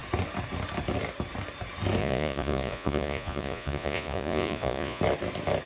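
Electric hand mixer running, its beaters whipping a thick cream cheese mixture in a bowl, with many small knocks as the beaters hit the bowl. It starts abruptly and breaks off briefly near the end.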